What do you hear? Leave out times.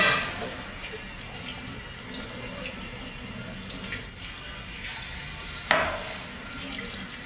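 Kitchen tap running into a sink during dishwashing, with five sharp clinks of dishes knocking together.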